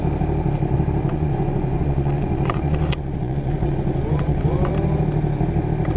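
A small engine running steadily, with a few sharp clicks about halfway through.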